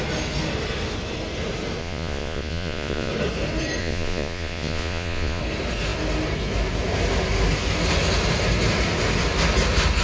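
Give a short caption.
CSX autorack freight cars rolling past close by: a steady rumble of steel wheels on rail.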